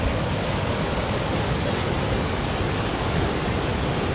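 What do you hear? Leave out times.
Loud, steady rush of fast-moving water, an even roar with no breaks or changes.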